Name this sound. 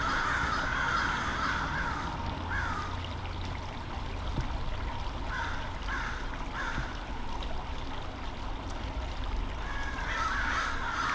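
bird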